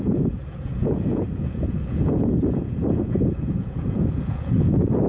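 Wind buffeting the microphone in uneven gusts, over the distant steady running of an International Harvester 956 XL tractor pulling a field roller.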